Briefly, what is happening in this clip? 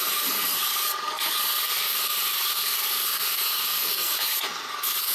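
Compressed-air gravity-feed paint spray gun hissing steadily as paint is sprayed in passes onto a steel almirah.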